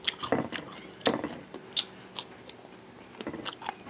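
Close-miked eating: chewing with irregular crisp clicks and crunches.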